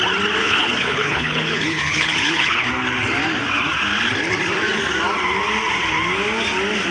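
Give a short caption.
Drift cars' engines revving hard, pitch climbing and dropping again and again as the throttle is worked, with tyres squealing and skidding as the cars slide sideways.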